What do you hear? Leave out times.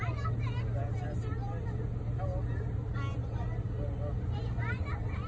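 Sydney Metro train running at speed through a tunnel, heard from inside at the front: a steady, loud, low rumble of wheels on rail and the traction motors that holds an even level.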